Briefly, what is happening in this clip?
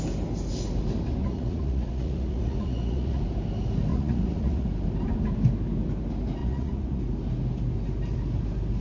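Cabin sound of an MTR K-Train electric multiple unit running through a tunnel: a steady low rumble of wheels on rail.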